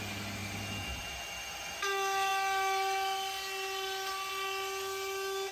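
CNC router's air-cooled spindle at 24,000 RPM with a quarter-inch upcut spiral bit. It runs with a lower hum at first. About one and a half seconds in, it rises to a loud, steady, high-pitched whine for about three and a half seconds as the bit cuts a straight line through the wood at 400 inches per minute, then cuts off sharply as the bit leaves the board.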